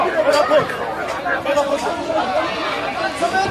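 Several people talking over one another in a crowd: indistinct chatter with no other distinct sound.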